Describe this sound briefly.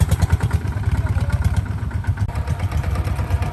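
Single-cylinder diesel engine of a two-wheel walking tractor running steadily with a fast, even beat while pulling a disc plough through wet mud.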